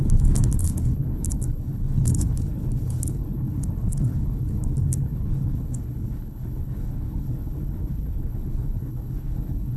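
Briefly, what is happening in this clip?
Cabin noise of a 2018 Dacia Duster with the 1.6 SCe petrol engine, driving in fourth gear: a steady low engine and road rumble.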